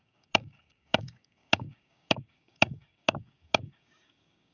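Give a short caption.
A metal hand tool tapping on a river boulder.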